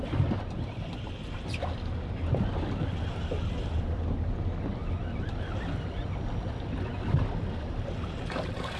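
Wind buffeting the microphone and choppy sea slapping against a boat's hull, over a steady low hum.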